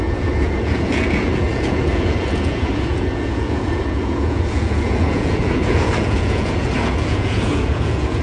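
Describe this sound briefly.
Loaded freight hopper wagons rolling past on the rails: a steady rumble of steel wheels on track, with a few brief high-pitched wheel squeals and screeches.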